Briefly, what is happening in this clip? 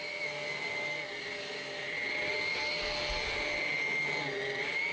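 Numatic Quick cordless bagged vacuum cleaner running on its low setting, its motorised floor head pushed back and forth over a plush Saxony carpet with the suction control closed. A steady high whine that rises and falls slightly in level with the strokes.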